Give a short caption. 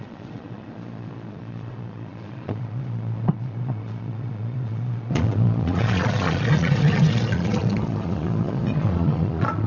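A steady low hum.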